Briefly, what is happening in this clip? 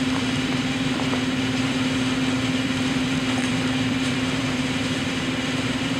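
A steady low electrical or mechanical hum over even background hiss.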